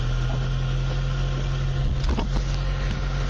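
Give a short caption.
1990 Geo Tracker's four-cylinder engine running at steady revs.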